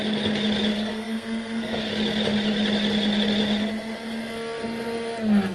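Electric motors of a Dart Zone Scorpion–based foam-dart blaster running: the flywheels spin while the barrel rotates and the belt feeds, a steady hum. Near the end the hum drops in pitch and winds down.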